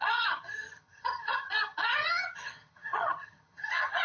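A woman laughing loudly in several high-pitched bouts with short breaks between them.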